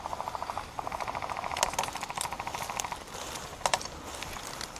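Airsoft electric gun firing on full auto in two rapid bursts of about fourteen shots a second, the second longer, lasting until about three seconds in, with a few sharp rustles of dry stems close by.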